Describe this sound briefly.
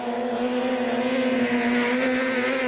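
Toyota 5K four-cylinder engines of longtail racing boats running flat out side by side, a loud, steady high-pitched drone held at high revs.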